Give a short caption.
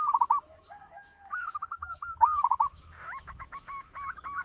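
Zebra doves (perkutut) cooing: phrases of rapid staccato coos.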